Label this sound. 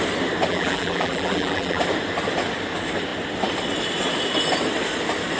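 passenger train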